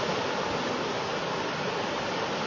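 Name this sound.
dam spillway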